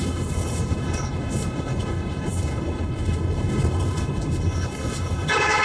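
Transit bus's Cummins ISL9 diesel engine running steadily with a low hum, heard on board. A vehicle horn sounds once, for just under a second, about two-thirds of the way in, louder than the engine.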